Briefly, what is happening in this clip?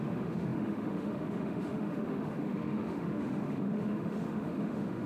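Steady rumble of tyre and road noise heard inside the cabin of a Renault ZOE electric car driving at speed, with no engine sound.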